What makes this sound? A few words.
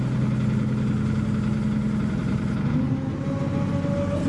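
engine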